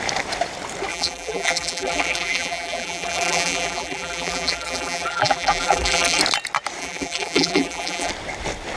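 Sea water lapping gently against concrete breakwater tetrapods, with scattered sharp clicks and knocks from the fishing rod and reel being handled, a few about one and a half seconds in and a cluster between about five and a half and seven and a half seconds in.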